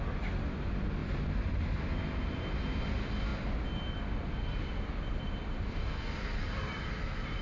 YiTong Park, Taipei - Sitting in the park
Children and adults, Environmental sounds, Motorcycle sound, Traffic Sound, Binaural recordings, Zoom H4n+ Soundman OKM II